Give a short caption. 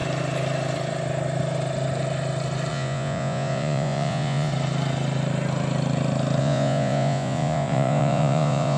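Racing lawn tractor's engine running steadily on a dirt track.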